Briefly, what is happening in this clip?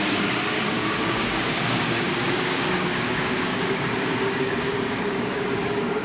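CAF NS-07 rubber-tyred metro train pulling out of the station.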